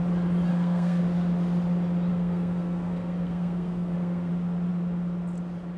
Matabiau, Toulouse, France - Gare Matabiau
Train station "Toulouse Matabiau".